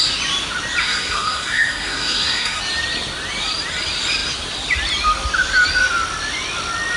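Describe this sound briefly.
Dawn chorus of several birds: short chirps and whistled notes, many sliding up or down in pitch, overlapping and fairly faint.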